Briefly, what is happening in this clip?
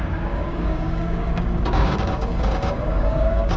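A 5-ton electric forklift driving with a steady low rumble.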